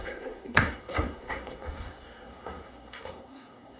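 Footsteps and a few knocks on a stage floor as a performer moves forward and drops to a crouch, the sharpest knock a little under a second in, then faint room hum.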